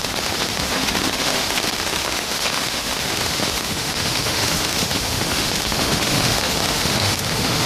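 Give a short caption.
Heavy rain falling steadily on a paved street, sidewalk and grass.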